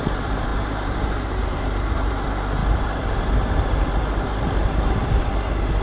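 Motorcycle riding at a steady speed: engine and wind noise heard from the rider's position as a steady low rumble.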